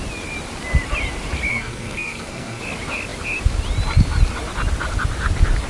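Distant dogs yelping and barking: a string of short high calls, then a quicker run of barks near the end.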